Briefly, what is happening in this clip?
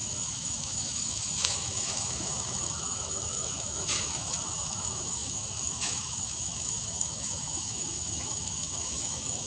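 Pork ribs sizzling on a wire grill grate over wood embers, a steady hiss broken by scattered sharp crackles and clicks.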